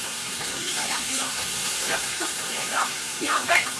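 Voices of people talking in the background, in short snatches, over a steady hiss.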